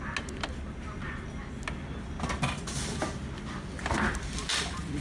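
Scattered clicks and knocks from fingers pressing buttons on an HP Laser MFP printer's control panel, with two louder knocks about four seconds in, as the power button is pressed.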